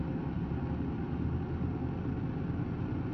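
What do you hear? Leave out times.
Dense, steady drone of guitar noise run through effects pedals and loops.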